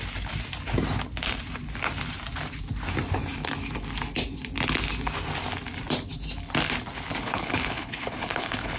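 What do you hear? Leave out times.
Dyed gym chalk blocks being crushed and crumbled by hand: a continuous dry crunching and crumbling, broken by frequent sharp snaps as chunks break apart.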